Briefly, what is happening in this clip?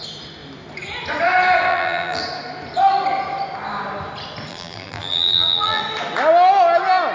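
Players and spectators shouting calls across an indoor handball court, with a handball bouncing on the wooden floor, all echoing in a large sports hall.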